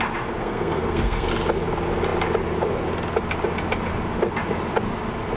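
A car on the move, heard from a dashcam inside the cabin: steady engine and road noise with short knocks and rattles scattered through.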